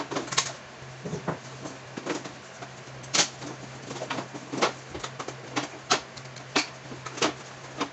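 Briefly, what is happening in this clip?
Irregular clicks and light knocks of a chrome-plated metal reverse-light housing being turned over and handled, with a steady low hum underneath.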